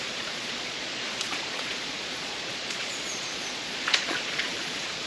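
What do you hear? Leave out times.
Outdoor ambience at the water's edge: a steady even rush of noise, with a few sharp clicks.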